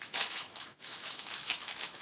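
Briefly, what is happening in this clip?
Crinkly red plastic wrapper of a Gloria candy being handled and pulled open, crackling in irregular stretches with a few short pauses.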